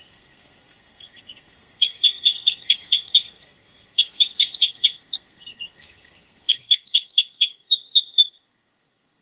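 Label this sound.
bird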